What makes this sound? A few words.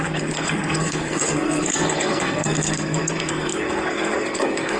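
electric iron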